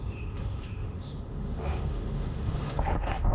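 A peacock bass being released into the pond, splashing into the water with a short burst of sharp strokes about three seconds in.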